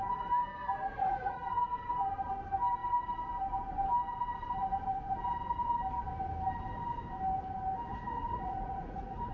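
Japanese ambulance siren sounding its two-tone 'pee-po' call, alternating between a higher and a lower pitch about every half second, growing fainter toward the end. A second tone slides downward about half a second in.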